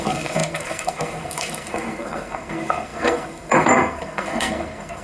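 Thick coconut milk being poured from a glass bowl into a steel pot of hot payasam, a soft liquid pouring sound, with small clinks and a louder clatter of metal against the steel pot about four seconds in.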